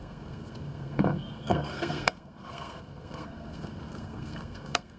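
Metal spoon scraping and clinking against a cut-glass bowl as thick hung curd is scooped into it: a cluster of scrapes and knocks about a second in, ending in a sharp clink, then another single sharp clink near the end.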